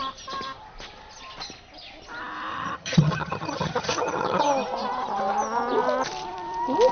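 A flock of chickens clucking and calling as they gather for feed, sparse at first, then busier from about halfway, with rapid repeated clucks getting louder near the end. A single sharp knock about two and a half seconds in.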